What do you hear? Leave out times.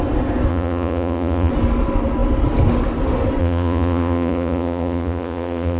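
An e-bike riding under motor power: a steady whine from its electric motor over a low rumble of tyres and wind.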